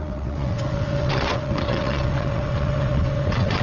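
Mini excavator running, its diesel engine and hydraulics giving a steady hum with a high whine. Two short bursts of scraping knocks, a little over a second in and near the end, come from the bucket digging a drain trench into rocky ground.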